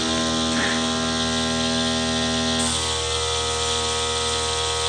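Airbrush compressor starting with a click and running with a steady electric hum, with air hissing through the airbrush as it sprays. The hum and hiss shift about three seconds in. The diluted yellow acrylic is too thick and is not flowing through the airbrush as fully as it should.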